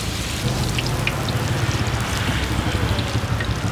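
Banana fritters deep-frying in hot oil: a steady sizzle with scattered small crackles.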